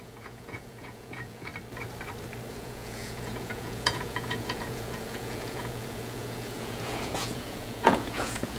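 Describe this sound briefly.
Light metal clicks and ticks as a pinion flange holding tool is fitted and bolted onto a rear differential's pinion flange.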